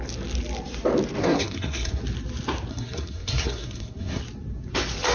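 A fork cutting into soft steamed moi moi on a stainless steel plate, the fork clinking against the metal twice, about a second in and again about four and a half seconds in.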